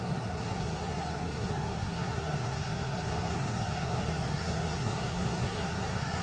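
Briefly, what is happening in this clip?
Pal 977 combine harvester running steadily as it cuts a rice crop.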